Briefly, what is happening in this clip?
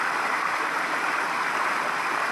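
Flowing stream ambience.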